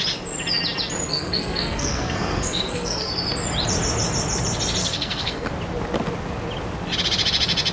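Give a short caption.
Small garden songbirds singing and calling: high, varied twittering phrases broken by rapid trills.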